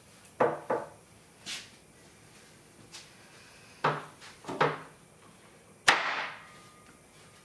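Knife-bladed spear stabbing into a wooden plank on the floor: a series of sharp wooden knocks, some in quick pairs, the loudest one near the end with a short ringing tail.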